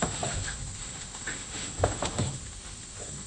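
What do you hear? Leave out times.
Wind rumbling on the microphone in an open aluminium dinghy.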